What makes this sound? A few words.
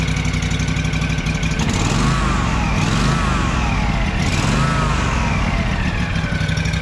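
lawn tractor engine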